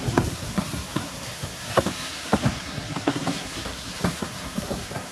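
Japanese Nagaoka fireworks aerial shells bursting in quick succession, about three to four booms a second, overlapping with a continuous low rumble.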